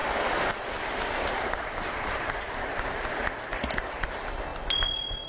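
A large audience applauding in a hall, a steady patter of many hands that fades out near the end. A brief high ringing tone sounds as the clapping dies away.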